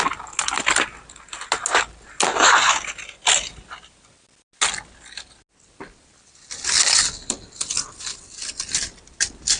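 Dry branches and brush crackling and snapping as firewood is gathered and handled. The sound comes in irregular clusters of sharp cracks and crunches, with short pauses between them.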